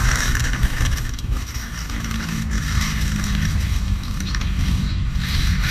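Fishing reel being cranked while a hooked fish is played, in two short spells near the start and near the end, over a steady low rumble.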